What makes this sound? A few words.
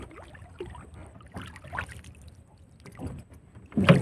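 boat on water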